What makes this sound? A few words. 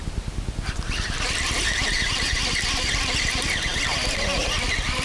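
fishing reel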